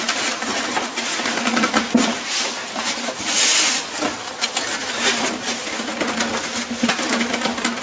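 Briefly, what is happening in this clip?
Hands working a woven fabric-webbing chair seat: rustling and scraping of the webbing as it is pressed, tucked and pulled tight.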